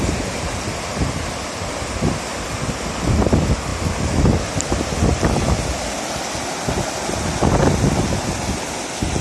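Wind buffeting the microphone in irregular gusts over a steady rush of water from hot-spring runoff spilling down a mineral terrace into a river.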